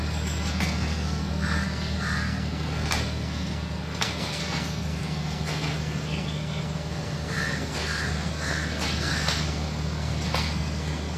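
Steady low hum of a Pakistan Railways power van's diesel generators as the carriage rolls slowly past, with a few sharp clicks of wheels over rail joints. Crows caw in short pairs several times over it.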